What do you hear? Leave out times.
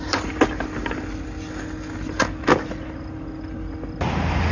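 Skateboard wheels rolling on smooth concrete, broken by many sharp clacks of the board popping, landing and its trucks striking a ledge.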